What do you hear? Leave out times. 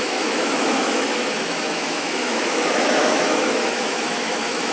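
Dyson DC40 Animal upright vacuum cleaner running steadily on a hard floor.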